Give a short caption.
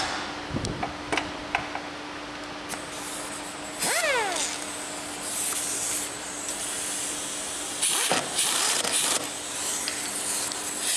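Cordless power driver whirring in short spurts, its pitch rising and falling as it spins up and slows, among clinks and knocks of hand tools and fasteners on a small motorcycle engine.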